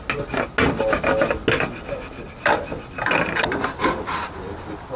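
Wooden rolling pin rolling out flatbread dough on a worktop, a rubbing sound broken by a few sharp knocks about once a second.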